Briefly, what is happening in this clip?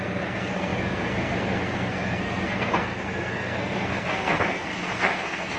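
Diesel engine of a large rigid mining dump truck running steadily under load as its raised bed tips a load of rock into a hopper, with the rumble and clatter of the rock sliding and tumbling down.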